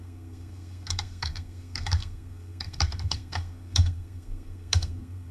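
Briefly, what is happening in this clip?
Computer keyboard typing.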